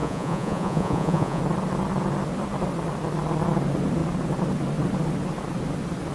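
Rally car's engine running hard on a gravel stage, heard from inside the cockpit along with road and tyre noise. The engine note holds fairly steady, dipping slightly about halfway through and coming back up, as the driver works the gear lever.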